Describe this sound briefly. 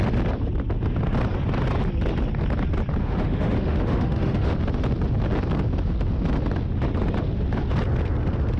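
Loud, constant wind noise buffeting the microphone of a camera mounted on a touring motorcycle cruising at road speed, with the bike's riding noise underneath.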